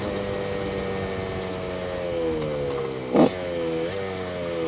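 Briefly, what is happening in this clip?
TM SMR 125 supermoto's two-stroke single with an HGS exhaust, under way.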